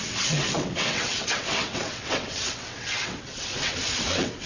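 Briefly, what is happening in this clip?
Sheet of drywall scraping and rubbing against the wall panels and floor as it is tilted up and pressed into place.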